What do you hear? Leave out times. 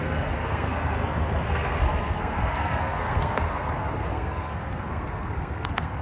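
Steady low outdoor rumble.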